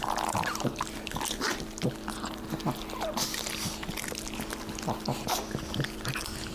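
Italian greyhounds and a chihuahua crunching and chewing popcorn, close-miked: irregular crisp crunches and mouth clicks, over a faint steady hum.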